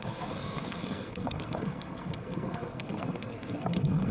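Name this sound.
scuba bubbles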